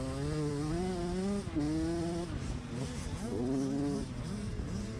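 Motocross bike engine heard on board, revving hard as the bike accelerates down a dirt straight, its pitch climbing and then dropping sharply with throttle changes and gear shifts, twice in the first half, then wavering through several quick rises and falls.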